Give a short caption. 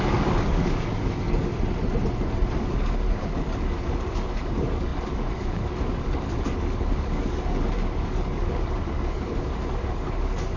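Caterpillar 3406 inline-six diesel in a 1994 Ford L9000 truck running as the truck drives along.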